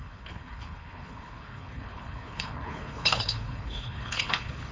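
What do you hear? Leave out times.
Spanners and metal fittings clinking and knocking as oil-line fittings in the engine bay are worked on and tightened, in scattered irregular clicks over a low rumble.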